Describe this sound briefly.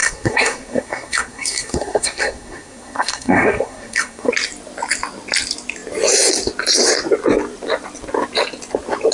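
Close-miked chewing of spicy instant noodles: wet mouth smacks and clicks.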